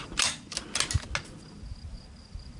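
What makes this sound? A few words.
rifle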